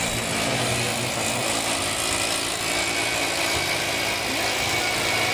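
Stihl backpack mist blower's two-stroke engine running steadily, with a loud rush of air from the spray nozzle.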